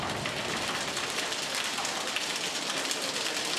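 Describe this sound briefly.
A choir's body-percussion rainstorm.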